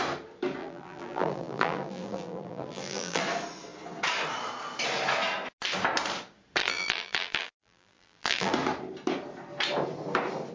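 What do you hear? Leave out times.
Pool balls on a pool table.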